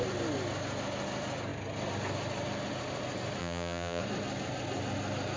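Flatbed tow truck's engine idling steadily, with a brief squeak at the very start.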